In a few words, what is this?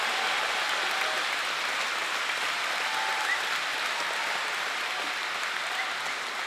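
applause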